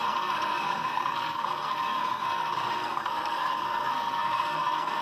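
Klutch benchtop milling machine running with a steady whine, its 4-flute end mill taking a very light skim pass, about a thousandth of an inch, across the plastic shell of a model locomotive as the work is fed past the cutter.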